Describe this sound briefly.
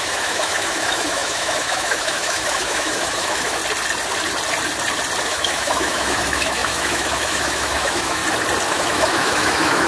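A small muddy stream running steadily, a continuous rush of flowing water.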